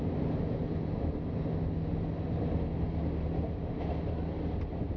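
Running noise of a moving passenger train heard from inside the carriage: a steady rumble of wheels on track with a low, even hum, and a faint click about four and a half seconds in.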